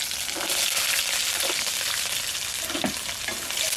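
Peeled shallots and whole spices sizzling steadily as they fry in hot oil in a stainless steel pan, with a few light clicks as they are stirred.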